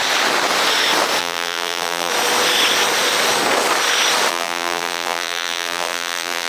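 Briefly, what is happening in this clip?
Freewing L-39 model jet's electric ducted fan whining steadily in low flight, heard from its onboard camera.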